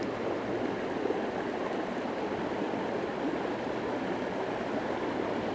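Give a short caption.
Steady rush of a small shallow stream flowing over gravel riffles.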